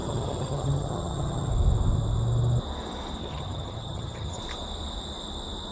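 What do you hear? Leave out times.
Steady chorus of crickets and other insects, a continuous high-pitched trilling, over a low rumble on the microphone.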